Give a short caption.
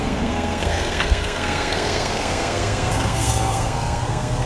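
A road vehicle drives past, its engine tone sliding down in pitch as it goes by.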